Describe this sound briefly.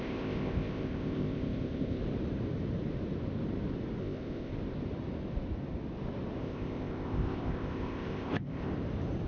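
Steady rush of heavy surf breaking and washing on the shore under a winter storm swell, with wind buffeting the microphone.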